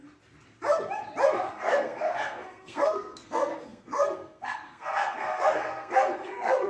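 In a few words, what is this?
dog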